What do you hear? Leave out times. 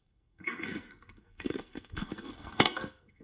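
Small plastic containers and lids handled close up: irregular rustling and scraping with sharp clicks.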